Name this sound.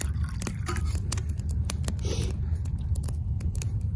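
water pouring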